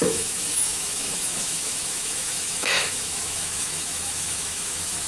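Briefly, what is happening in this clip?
Kitchen knife cutting a lemon on a wooden chopping board: a few sharp knocks and clicks.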